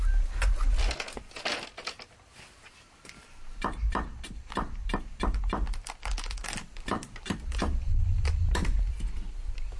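A cleaver blade striking a wooden block in a steady run of sharp knocks, a little over two a second, starting about four seconds in after a short lull.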